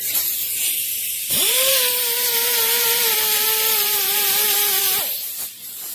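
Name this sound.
die grinder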